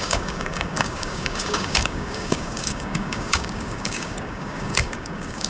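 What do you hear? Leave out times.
Handfuls of wet mud slapped onto a stone-and-mud structure being built up by hand.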